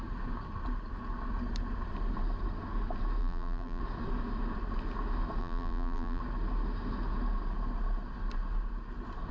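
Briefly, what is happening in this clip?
Adventure motorcycle riding along a gravel road, its engine running steadily under way with a heavy low rumble of wind and road noise.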